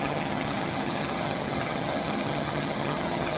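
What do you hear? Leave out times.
Large mobile crane's diesel engine running steadily, an even engine drone with faint steady hums and no sudden changes.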